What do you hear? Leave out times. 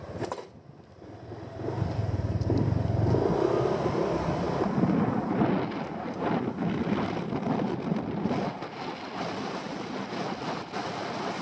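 Honda PCX 125 scooter's single-cylinder engine pulling away, soon buried under heavy, steady wind noise on the microphone as the scooter rides along.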